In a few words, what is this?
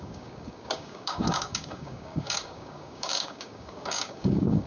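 ratchet wrench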